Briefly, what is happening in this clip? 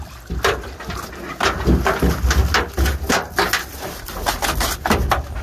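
A gill net and a large silver carp tangled in it being hauled over a metal boat's gunwale. There is a quick run of sharp knocks and thumps against the hull.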